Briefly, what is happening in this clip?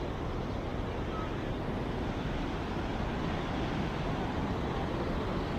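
Steady rushing roar of water from a river gorge and waterfall below, an even noise without pitch or rhythm.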